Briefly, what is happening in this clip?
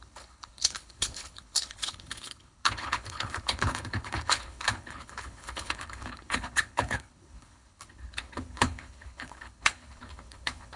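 Irregular small clicks, taps and scrapes of hands handling parts on an opened Commodore 64 motherboard while the VIC chip is worked out of its socket.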